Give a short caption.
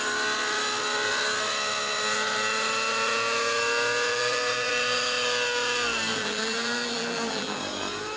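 MSH Protos 700 Nitro RC helicopter's glow (nitro) engine and rotor in flight: a strong, steady engine note with many overtones.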